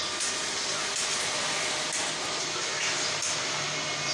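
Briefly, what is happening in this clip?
Typing on a computer keyboard.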